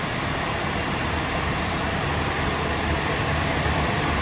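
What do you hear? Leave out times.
Boeing 787-9 airliner's Rolls-Royce Trent 1000 jet engines running at taxi idle as it taxis in toward the gate, a steady jet noise growing gradually louder as the aircraft draws closer.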